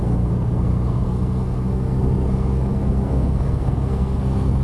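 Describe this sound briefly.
BMW R nineT's air/oil-cooled boxer twin engine running at a steady road speed, with a deep rumble.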